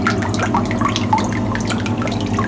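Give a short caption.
Water dripping and trickling into a fish-rearing tank, with many small, irregular splashes over a steady low hum of running equipment.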